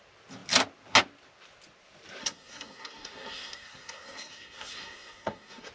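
Sharp clicks and knocks of a plastic appliance case being handled: two crisp clicks about half a second in, then rustling and scattered knocks as the Ecoflow Wave 2 portable air conditioner, with its battery attached, is shifted and lifted.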